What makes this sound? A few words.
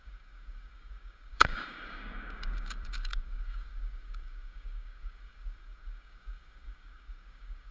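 rifle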